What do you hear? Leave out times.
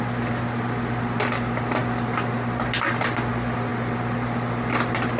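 Disposable aluminium foil pan crinkling and clicking in short irregular bursts as raw steaks are handled and moved around in it.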